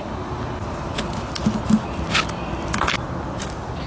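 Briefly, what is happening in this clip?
Handling taps and scraping from a plastic bottle and a drink can being dabbed into paint on a paper plate and pressed onto cardboard: scattered sharp clicks, with short stretches of rubbing.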